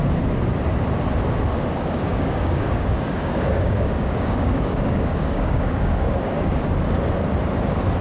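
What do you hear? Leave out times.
Steady low rumble of traffic on a bridge.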